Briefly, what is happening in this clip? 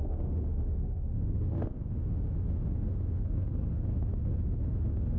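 Very loud, heavily distorted deep rumble, steady throughout, with four sharp clicks spread across it.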